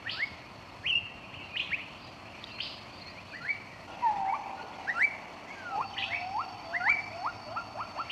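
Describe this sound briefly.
Birds chirping and calling, with many short, sharp, high chirps throughout.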